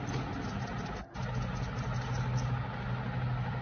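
A steady low mechanical hum, like a small motor or fan running, with a very brief dropout a little over a second in.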